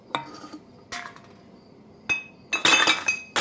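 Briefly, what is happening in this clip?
Glass objects clinking a few times in short knocks.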